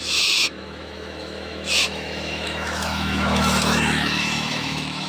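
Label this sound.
engine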